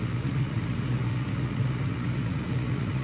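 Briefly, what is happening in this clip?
Steady low machine hum with a constant airy noise over it.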